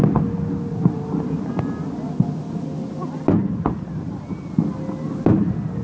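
Aerial firework shells bursting in the night sky: a quick cluster of sharp bangs at the start, then single bangs every second or so, the loudest about three and five seconds in.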